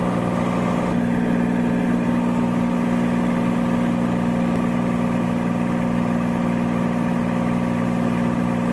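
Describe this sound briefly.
Cessna 182T's six-cylinder Lycoming engine and propeller droning steadily at climb power, heard inside the cockpit.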